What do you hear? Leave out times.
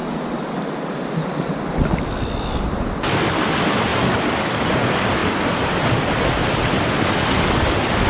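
Rushing river water heard from an inflatable whitewater kayak.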